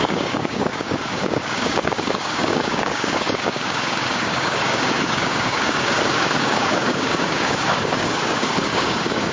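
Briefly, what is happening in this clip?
Motorbike riding through city traffic: steady engine and road noise.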